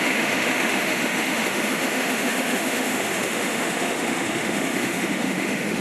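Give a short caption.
Tractor-driven paddy thresher (paddy cleaner) running with the tractor engine, a steady dense mechanical din that gradually gets quieter.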